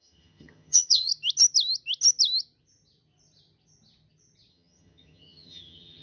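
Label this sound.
tit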